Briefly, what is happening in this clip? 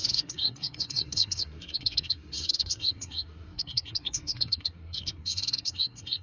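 European goldfinch singing: long runs of rapid, liquid twittering broken by a few brief pauses, over a low steady rumble.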